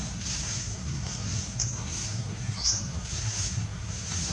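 Two short, high chirps rising in pitch, about a second apart, over a steady low rumble and a faint hiss that swells and fades about twice a second.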